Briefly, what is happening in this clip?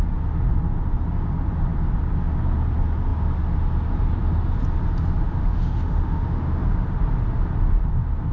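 Steady interior drone of a Kia Sorento 1.6 T-GDI turbo petrol hybrid cruising at highway speed: a low four-cylinder engine hum under tyre and road noise, with no change in pace.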